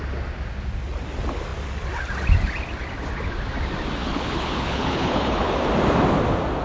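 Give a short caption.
Small sea waves breaking and washing up a shingle beach.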